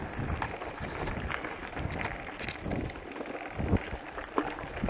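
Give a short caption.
Bicycle riding over a rough dirt track, picked up by a handlebar-mounted camera: tyre noise with small clicks and rattles from the bike.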